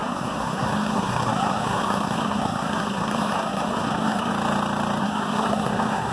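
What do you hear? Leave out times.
Hudson Sawyer & Hunter portable band sawmill running under load, its gas engine driving the band blade through a white oak log.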